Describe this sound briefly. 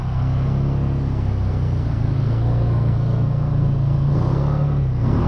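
Off-road vehicle engine running steadily while riding.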